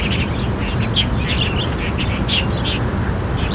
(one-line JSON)
{"title": "Sec., Huanhe W. Rd., Zhonghe Dist. - In Riverside Park", "date": "2012-01-19 14:16:00", "description": "In Riverside Park, Bird calls, Play basketball, Traffic Sound\nRode NT4+Zoom H4n", "latitude": "25.01", "longitude": "121.49", "altitude": "1", "timezone": "Asia/Taipei"}